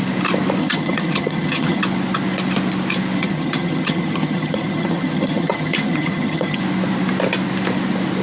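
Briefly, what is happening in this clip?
A puppy gnawing a rawhide chew: faint, irregular clicks and crunches of teeth on rawhide, over a steady low hum.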